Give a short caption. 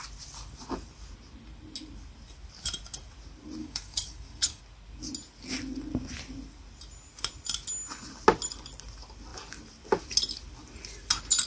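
Small chrome-plated metal parts of a double hole punch clicking and tapping against each other as they are fitted together by hand.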